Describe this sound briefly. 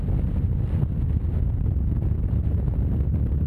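Honda Varadero V-twin motorcycle cruising at a steady speed: the engine's running mixes with wind rushing over the bike-mounted camera's microphone, a dense, steady low noise without breaks.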